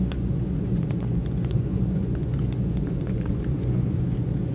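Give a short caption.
Sheet of origami paper handled, folded and creased by hand: scattered small crackles and clicks of stiff paper over a steady low background hum.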